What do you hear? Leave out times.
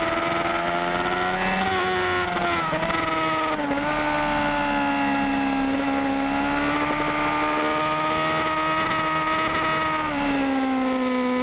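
Yamaha R1's inline-four engine running hard, heard from a camera on the bike, its pitch mostly level but dipping and climbing again a few times. A steady rush of wind sits under it.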